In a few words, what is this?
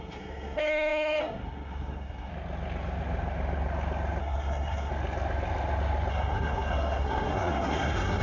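diesel locomotive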